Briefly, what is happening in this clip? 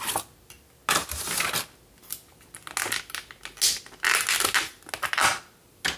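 Plastic blister-tray packaging crinkling and crackling in irregular bursts as a small action figure is worked out of it.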